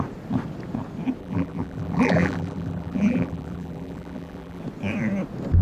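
A wombat making a series of short, fairly quiet vocal sounds and snuffles, the loudest about halfway through.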